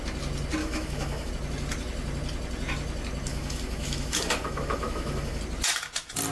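Small clicks and rubs of hands working a rope gasket into a wood stove door's channel, over a steady low hum that pulses two or three times a second. A louder click comes about four seconds in and the sharpest about five and a half seconds in, then the hum cuts off abruptly.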